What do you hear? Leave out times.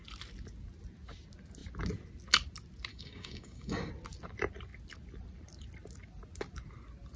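A person chewing and biting into hot chicken wings, close up: faint, continuous mouth and chewing sounds broken by scattered sharp clicks.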